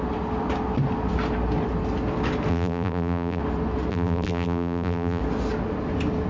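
Plastic instrument cluster knocking once on a desk as it is turned over and set down, about a second in, then a few small clicks of a metal pick against the circuit board and pointer-motor lugs. A faint steady hum runs underneath.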